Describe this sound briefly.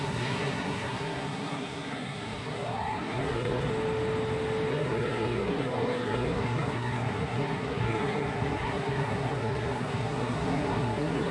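Automatic car wash gantry's Turbo Dry blowers running.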